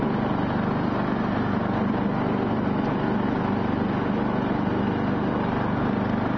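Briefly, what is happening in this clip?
Murray riding lawn mower's engine running steadily while the mower drives across the lawn cutting grass.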